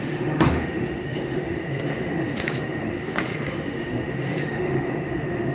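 Pot of lecho (peppers, onion and tomato sauce) bubbling on a gas burner that has been turned up to bring it back to the boil after the vinegar went in. Scattered soft pops and small clicks over a steady low hiss, with one sharper click about half a second in.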